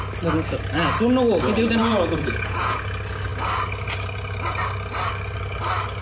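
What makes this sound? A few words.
goat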